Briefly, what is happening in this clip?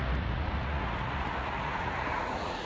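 Boeing 767-300ER's twin turbofan engines at takeoff power during the takeoff roll.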